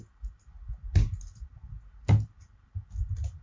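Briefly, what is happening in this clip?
Typing on a computer keyboard: irregular key clicks.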